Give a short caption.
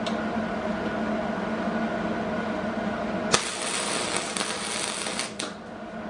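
MIG welder (Hobart Handler 140) laying short welds on steel.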